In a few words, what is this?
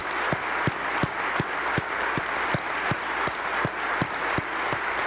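applause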